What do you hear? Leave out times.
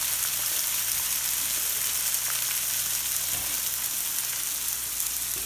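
Spice-coated fish fillets frying in oil and butter in cast iron skillets: a steady sizzle as they blacken.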